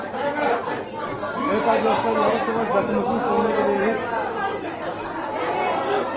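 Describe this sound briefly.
Crowd chatter: many guests talking at once around the tables, a fairly even hubbub of overlapping voices.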